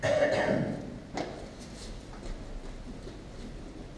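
A short, loud cough-like burst from a person's voice, followed by a single sharp knock about one and a half seconds in, then faint scattered scuffs of movement on the training mats.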